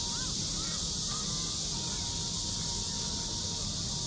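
Outdoor ambience: a steady high hiss over a low rumble, with a faint steady tone and a few faint short rising-and-falling calls in the first second.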